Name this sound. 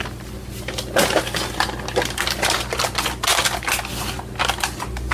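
paper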